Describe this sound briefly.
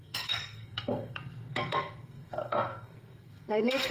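A metal spoon clinking against a china plate.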